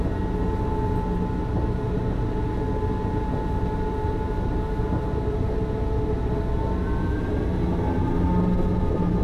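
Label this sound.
metro train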